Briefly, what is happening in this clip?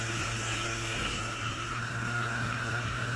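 Antique outboard motor running steadily at cruising speed, heard from aboard the small aluminium boat it drives.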